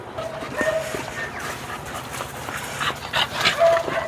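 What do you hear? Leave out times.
Puppies playing rough, giving short whines and yips several times amid scuffling and knocks.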